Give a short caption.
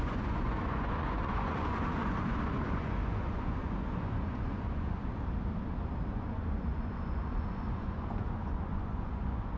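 Road traffic at night: a steady low rumble of engines and tyres.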